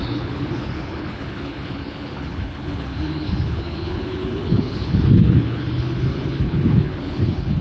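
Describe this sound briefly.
A passing vehicle.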